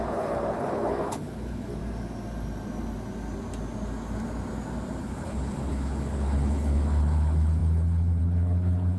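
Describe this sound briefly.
Twin Otter's two Pratt & Whitney PT6A turboprops and propellers heard from inside the cabin.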